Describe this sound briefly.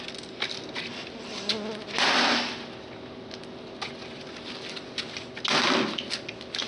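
Irregular knocks and rattling impacts on a CRT monitor's cabinet, about a dozen strikes, several coming in quick clusters.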